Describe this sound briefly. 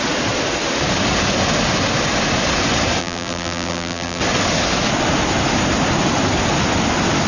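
Johnston Creek's Upper Falls and the whitewater rapids below them, a steady, dense rush of falling and churning water.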